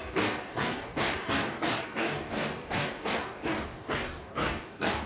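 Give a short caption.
Steam locomotive working steadily under way.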